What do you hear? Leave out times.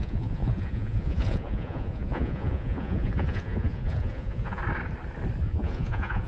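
Wind buffeting the camera microphone of a mountain bike riding down a dirt trail, with knobby tyres rolling over dirt and the bike rattling.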